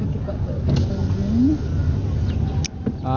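Car engine and road rumble heard from inside a moving car, steady and low throughout, with short voice sounds over it and a voice with a wavering pitch near the end.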